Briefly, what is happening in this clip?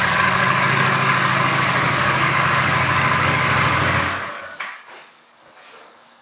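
Honda Shadow 750 Phantom's V-twin engine idling steadily, loud and close.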